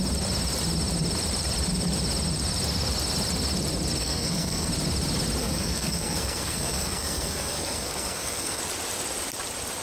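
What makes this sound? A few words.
thunder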